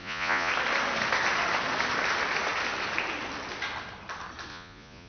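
Audience applauding: a dense patter of clapping that starts at once, holds for about three seconds, then dies away.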